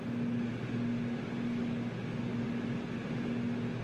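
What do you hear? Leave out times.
Cabin drone of a Piper Seneca III's twin propeller engines in cruise on approach, a steady low hum with a slow, regular throbbing beat, the sign of the two engines turning at slightly different speeds.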